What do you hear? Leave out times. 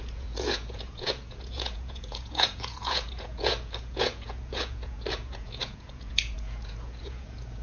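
Close-miked eating: chewing and crunching of rice mixed with snow-crab roe and seasoned laver, heard as many short, irregular crunches and clicks over a low steady hum.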